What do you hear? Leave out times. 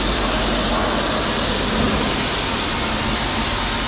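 High-pressure wash wand spraying water onto a truck: a steady hiss of spray that swells and eases a little as it moves.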